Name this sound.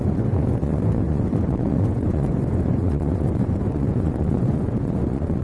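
jet engine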